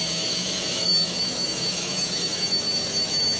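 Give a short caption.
Homebuilt turbocharger-based turbojet engine running with a steady high-pitched whine over a rushing roar.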